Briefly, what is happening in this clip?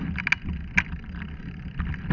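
Mountain bike riding down a rough dirt trail, picked up by a camera mounted on the bike: a continuous rumble of tyres on the ground with frequent sharp rattles and knocks as the bike goes over bumps and roots.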